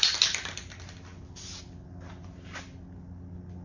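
Aerosol spray paint can: a loud clicky rattle and hiss at the start, then three short sprays spread across the next two seconds.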